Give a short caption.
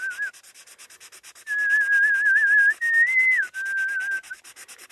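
A person whistling a wandering tune in short phrases, stepping between notes.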